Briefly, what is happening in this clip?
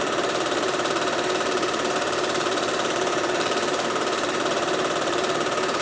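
Home-movie film projector running steadily: a constant motor hum with a fast, even mechanical chatter from the film-advance mechanism, and a steady high tone throughout.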